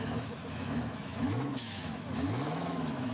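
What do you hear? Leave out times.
Twin-turbo V16 engine of a drag-racing Mack truck held at steady high revs through a tyre-smoking burnout.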